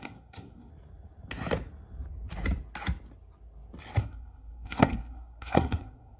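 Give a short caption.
A Pomeranian pawing at an empty cardboard kitchen-roll tube on a leather seat: about eight dry scrapes and taps, unevenly spaced, from cardboard and claws on the leather.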